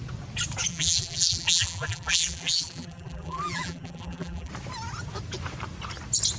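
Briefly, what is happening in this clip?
Baby macaque crying.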